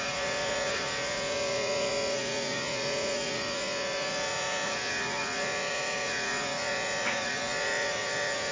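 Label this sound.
dog clippers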